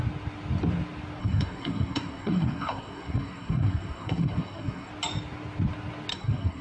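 Metal spoon clinking against a small glass bowl of pumpkin dessert: about eight separate light clinks, spread unevenly, among soft low knocks from the bowl and spoon being handled.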